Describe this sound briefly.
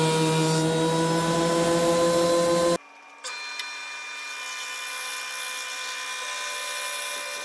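A thickness planer running loud as a board is fed into it, its pitch dipping slightly under load.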